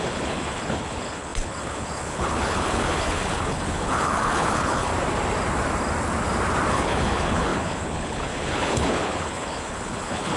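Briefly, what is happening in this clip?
Outdoor field ambience of crickets.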